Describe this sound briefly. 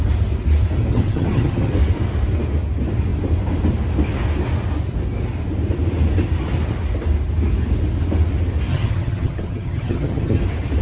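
Loaded coal hopper cars of a CSX freight train rolling past, with a steady low rumble of wheels on rail and a rhythmic clacking.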